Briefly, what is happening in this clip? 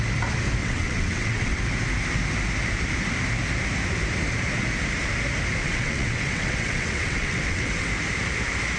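Container freight train rolling past, a steady roar of wheels on rails.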